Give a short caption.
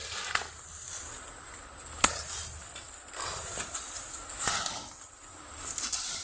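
A blade hacking at bamboo stems.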